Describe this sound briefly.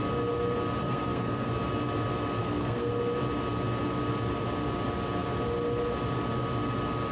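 Steady electrical hum and ventilation whir in the driver's cab of an ICE high-speed train, with several constant tones.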